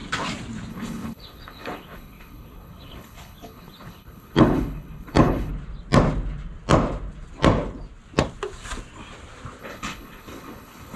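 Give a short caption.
Cordless drill backing screws out of wooden boards: several short runs with a wavering, squealing pitch.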